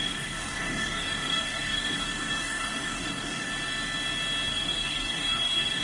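News helicopter's engine and rotor noise, as heard in the cabin: a steady turbine whine of several fixed high tones over a constant wash of noise.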